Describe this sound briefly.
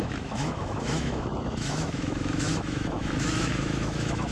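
KTM EXC enduro motorcycle engine under way.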